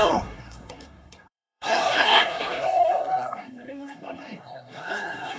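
A man's drawn-out yell ending on a falling pitch, cut off after about half a second. After a moment of silence, a group of people chattering and calling out to each other.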